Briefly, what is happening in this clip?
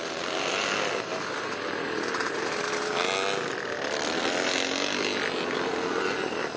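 Vintage motocross motorcycle engines revving as bikes ride past close by, with the engine pitch rising and falling.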